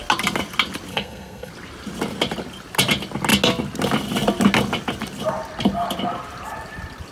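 Charcoal briquettes clacking against each other and against the metal charcoal grate of a Weber kettle as they are placed by hand into rows: a scatter of small knocks and scrapes, busiest in the middle.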